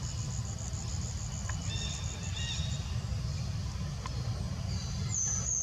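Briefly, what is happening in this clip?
Outdoor forest ambience.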